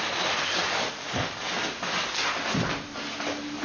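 Cotton karate gi rustling and snapping with bare feet stepping on wooden floorboards during the Tekki Nidan kata, with two heavier foot stamps about a second and a half and about three seconds in.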